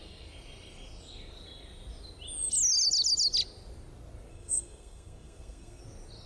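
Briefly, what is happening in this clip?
Birds chirping in short, high bursts.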